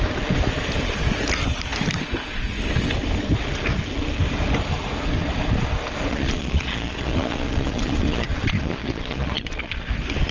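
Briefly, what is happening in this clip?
Mountain bike rolling fast downhill on a dirt singletrack: steady wind rush on the camera microphone, with tyres crunching and the bike rattling and clicking over rough ground.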